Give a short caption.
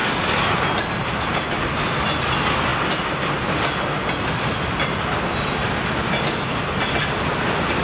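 Freight train's wagons rolling past in a steady rumble, with repeated clacks of the wheels over the rail joints.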